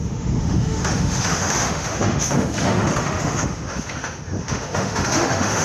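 JCB tracked excavator tearing down a timber-framed building with a metal roof: a continuous rumble of crunching, cracking and clattering wood and sheet metal, with many sharp cracks, a little louder toward the end.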